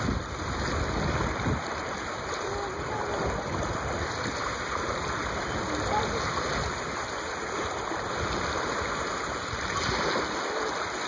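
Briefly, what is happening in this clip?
Steady rush of wind and choppy water lapping on open water, even in level, with faint distant voices.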